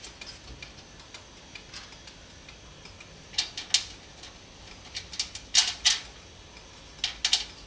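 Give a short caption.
Small sharp metallic clicks and ticks in scattered short clusters as motherboard standoffs are screwed by hand into the threaded holes of a steel PC case.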